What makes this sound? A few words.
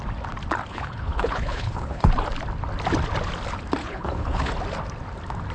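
paddle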